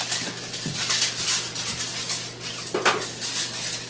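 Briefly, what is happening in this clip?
Ice Cream Magic toy ice cream maker shaken hard by hand: ice and salt rattle and clatter inside the plastic ball, with sharp clinks among the steady shaking noise, as the cream mixture is churned and frozen.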